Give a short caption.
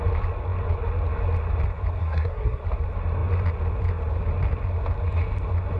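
Wind buffeting the microphone of a handlebar-mounted camera on a road bike riding at about 27–28 mph in a bunch, a loud steady rumble with road and tyre noise.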